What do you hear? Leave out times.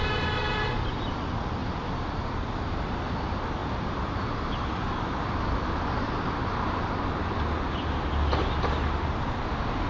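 Steady rumble of city traffic.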